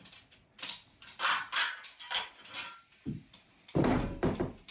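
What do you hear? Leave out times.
Clicks, rattles and knocks from hand assembly of a black metal trolley frame: small bolts and metal parts being handled.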